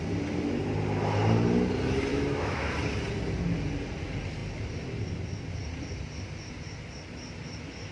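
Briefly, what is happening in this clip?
Toyota Wigo's engine running while the car is driven, over steady road noise. The revs rise and drop several times as it accelerates.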